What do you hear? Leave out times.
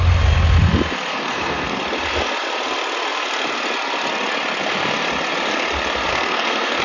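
New Holland 3032 tractor's diesel engine running under load while pulling a cultivator through the soil.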